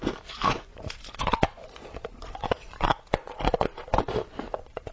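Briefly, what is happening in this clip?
Close-miked crunching and chewing of hard ice: a rapid, irregular run of sharp crunches as a block of frozen ice is bitten and ground between the teeth.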